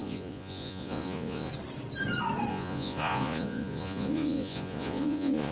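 Racing pigeons cooing in the loft, the low coos coming quicker in the second half, with many short high chirps from other birds over them.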